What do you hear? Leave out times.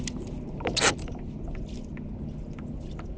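Small water slaps and drips against a fishing kayak's hull over a low steady hum.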